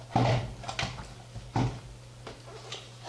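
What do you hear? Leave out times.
Knocks and light clatter from the opened case of an Aneng AN888S bench multimeter being handled on the bench.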